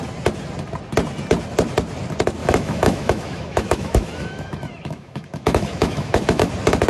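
Aerial fireworks shells bursting overhead as a quick, irregular string of sharp bangs. The bangs thin out a little past the middle, then crowd together in a dense volley in the last two seconds.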